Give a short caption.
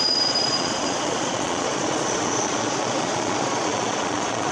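Long escalator running steadily, with a constant mechanical noise from the moving steps and handrail.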